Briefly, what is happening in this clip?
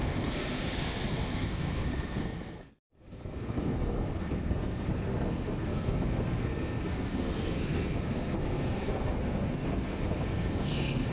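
Steady road noise from riding a motorcycle: wind rushing over the microphone with the motorbike engine's drone underneath.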